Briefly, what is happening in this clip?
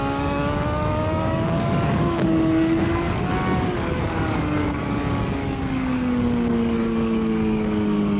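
2016 BMW S1000RR's inline-four engine at full race pace, heard from the bike.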